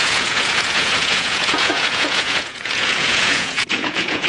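Dry cinnamon-square cereal pouring from a plastic bag into a ceramic bowl: a dense rattling patter of small crunchy pieces landing, with a brief lull a little before halfway, then trailing off near the end.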